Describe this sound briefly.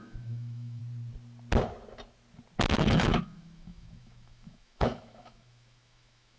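Shotgun fire from two hunters shooting at pigeons.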